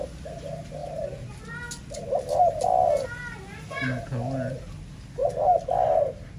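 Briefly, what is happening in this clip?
Caged doves cooing over and over: short, low coos in runs of two or three, one run after another.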